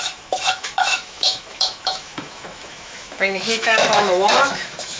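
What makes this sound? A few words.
wok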